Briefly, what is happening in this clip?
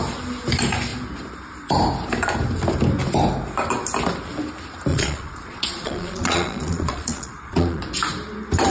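Plastic cupping cups and a hand vacuum pump, handled, pumped and taken off the back: irregular sharp clicks, taps and clinks, some quite loud.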